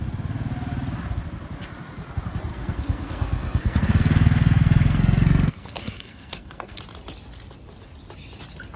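A small motor scooter's engine running as it rides up the lane, growing louder as it draws closer, then cutting off suddenly about five and a half seconds in. Faint ticks and street sounds follow.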